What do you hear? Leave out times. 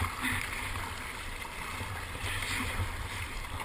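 Water splashing and sloshing around a sit-on-top kayak.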